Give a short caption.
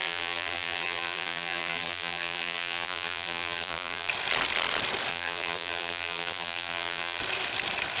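Steady rattle and rumble of a bicycle rolling over a paved path, heard through a camera mounted on the bike.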